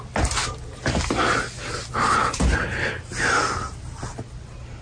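Casablanca Four Seasons III ceiling fan starting back up in downdraft: a faint, low, steady hum, with a few soft knocks and breathy rustles over it.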